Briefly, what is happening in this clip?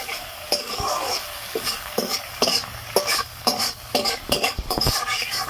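Wooden spatula scraping and stirring chicken masala in a black iron kadai while the chicken fries and sizzles. The stirring comes as quick scrapes and knocks against the pan.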